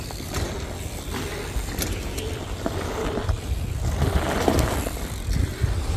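Absima Sherpa RC crawler pickup crawling over loose gravel, its small electric motor and gears whirring, with scattered clicks and crunches of stones under the tyres.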